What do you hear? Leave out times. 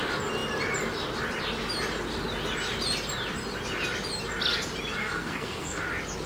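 A European starling sings a rambling string of short whistles, clicks and chatter, mixed with imitations of other birds' calls.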